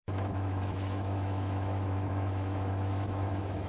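Small motorboat's engine running steadily as the boat travels across open water, a deep even hum with wind and water noise over it. It cuts in abruptly about a quarter second in.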